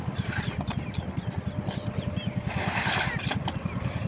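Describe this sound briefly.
8 hp single-cylinder diesel pump-set engine running steadily at an even, fast beat while it pumps irrigation water, with birds chirping over it.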